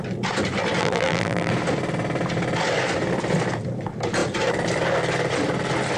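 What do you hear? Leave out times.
Loud, continuous clatter of coal-mining machinery such as pneumatic picks at a coal face.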